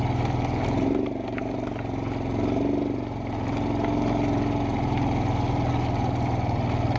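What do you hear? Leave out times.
ATV engine running steadily under the rider as it drives along a dirt trail.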